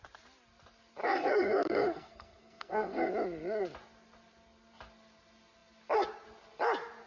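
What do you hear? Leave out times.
A dog barking at a hovering drone: two drawn-out wavering cries.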